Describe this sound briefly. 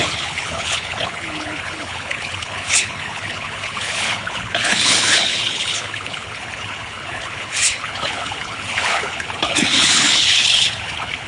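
A crowd of farmed fish churning and splashing at the surface of a pond in a feeding frenzy.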